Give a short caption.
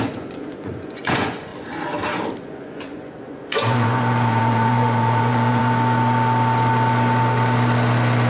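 Drill press running steadily as a half-inch bit bores through mild steel bar, a motor hum with a mid-pitched whine.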